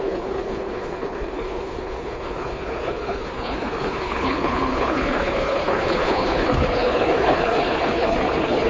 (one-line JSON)
{"title": "Shuanglian Station, Taipei - Walking in the Station", "date": "2014-04-27 11:33:00", "description": "Walking into the Station\nSony PCM D50+ Soundman OKM II", "latitude": "25.06", "longitude": "121.52", "timezone": "Asia/Taipei"}